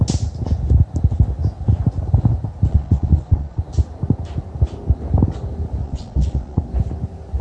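Irregular low thumps and knocks with a few faint clicks: handling noise from a handheld phone being carried while someone walks across a wooden floor.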